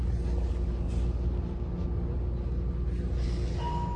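Steady low background hum with a few faint steady tones over it; a higher steady tone comes in near the end.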